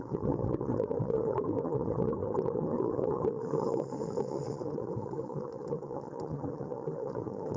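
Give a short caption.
Underwater scuba dive audio: a steady, muffled rumble of water around the camera housing.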